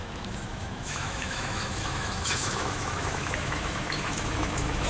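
Besan-battered fish piece sizzling in hot oil in a frying pan. The hiss jumps up about a second in as the piece goes into the oil, then bubbles on steadily.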